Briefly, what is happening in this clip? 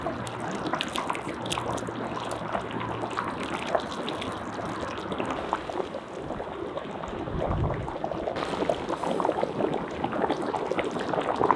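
A large cauldron of borscht boiling hard: a steady, dense bubbling and popping of thick liquid, with a ladle stirring through it.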